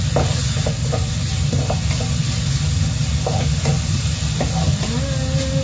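Meat, tomato and onion sautéing in a speckled stone-coated wok: a steady sizzle, with the scrape and tap of a wooden spatula stirring at irregular moments.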